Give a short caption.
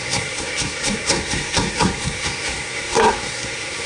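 Felting needle stabbing repeatedly through loose wool into a felting pad.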